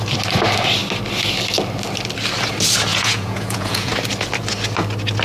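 Plastic-backed transfer paper crinkling and crackling as gloved hands fold it and open it out, in a string of irregular sharp crackles. A low steady hum runs underneath.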